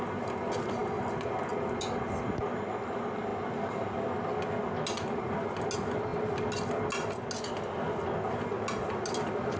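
A metal spoon stirring sliced onions and tomatoes in a metal pot, with sharp clinks and knocks against the pot at uneven intervals over a steady background hum.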